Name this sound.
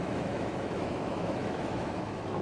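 car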